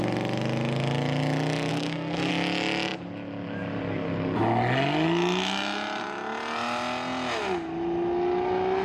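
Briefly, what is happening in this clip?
High-performance car engines accelerating hard in several short clips, the pitch climbing steeply through the revs each time. One climb ends in a sharp drop in pitch, a gear change, before the engine pulls on at a steady note.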